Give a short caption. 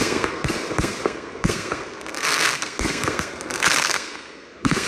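Consumer (1.4G) aerial fireworks going off one after another: sharp launch and burst bangs, each clump trailing into crackling.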